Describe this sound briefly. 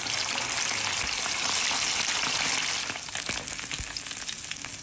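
Whole turmeric-coated fish frying in hot oil.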